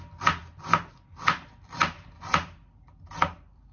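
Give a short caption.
Kitchen knife chopping on a cutting board in regular strokes.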